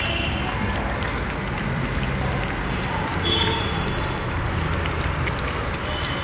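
Puppies eating from a steel bowl: faint chewing and lapping, with a few short, high chirps: one at the start, a clearer one about three and a half seconds in, and one near the end.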